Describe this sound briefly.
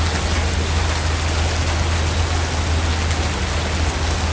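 Steady, even rain-like hiss with a low hum underneath, unchanging throughout, with no distinct knocks or other events.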